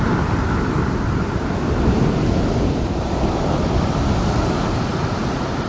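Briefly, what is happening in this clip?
Ocean surf breaking and washing up a beach.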